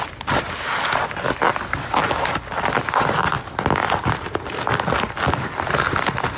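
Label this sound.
duct tape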